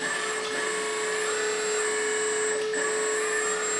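Electric hydraulic pump of a 1/14 metal RC excavator running with a steady whine while the boom and arm are driven. A higher whine over it cuts out briefly twice, about half a second in and near three seconds in, as the arm's movement starts and stops.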